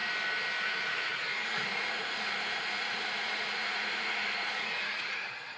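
Milwaukee electric heat gun running, its fan blowing a steady rush of air with a faint high whine as it shrinks heat-shrink tubing over a wire splice. It winds down and stops near the end.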